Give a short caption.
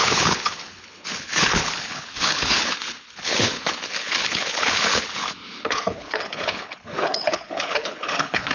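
Plastic stretch wrap crinkling and rustling in irregular bursts as it is cut with scissors and torn away by hand.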